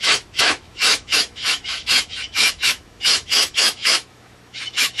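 Quick short scrubbing strokes, about three to four a second, as cleaner is worked into the trigger area of a DeWALT 20V reciprocating saw, with a brief pause a little past three and a half seconds in.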